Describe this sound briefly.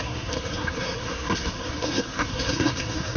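Tap water running into a stainless steel sink while a saucepan is washed by hand, with about seven sharp clanks of the pot and dishes against the sink.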